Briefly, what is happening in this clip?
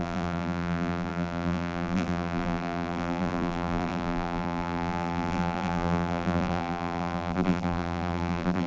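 JR East 719 series electric multiple unit running, heard from inside the car: a steady low rumble with a motor and gear whine that slowly climbs in pitch as the train gains speed, and light clicks of the wheels over rail joints.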